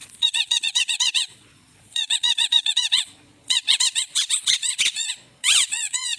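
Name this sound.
squeaky toy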